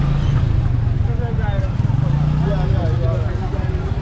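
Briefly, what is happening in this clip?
A small motorcycle engine running close by at low revs, its pitch rising and falling a little, under the chatter of many voices of a busy crowd.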